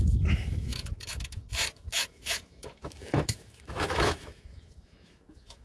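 Socket ratchet clicking in short bursts as the engine oil drain plug on the sump is undone, with one sharper click about three and a half seconds in. A low rumble fills the first second.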